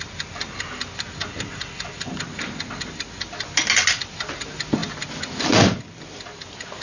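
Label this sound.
watch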